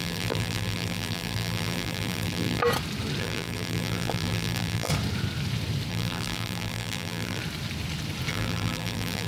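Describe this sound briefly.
Breakfast hash frying in a pan with a steady sizzle.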